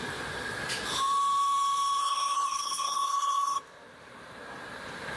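Miniature steam locomotive's whistle blowing one long, steady note for about two and a half seconds, then cutting off sharply. Under it and after it, the locomotive's steady hiss and running noise as it passes on the track.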